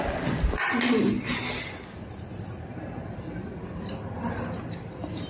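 A single sharp knock about half a second in, then faint, quiet small sounds of someone eating sewai from a bowl.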